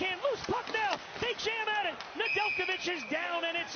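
Hockey broadcast commentary over rink sound, with sharp clacks of sticks and puck. About two and a half seconds in, a steady shrill tone sounds for just under a second: a referee's whistle stopping play.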